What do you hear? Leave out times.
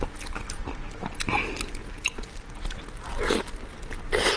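Close-miked eating of large chili-sauce marinated prawns: irregular wet bites, chewing and sucking of flesh off the shells, with small crunches.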